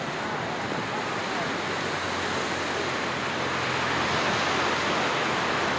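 Rushing whitewater of a Colorado River rapid, a steady roar of water that grows gradually louder as the raft draws near.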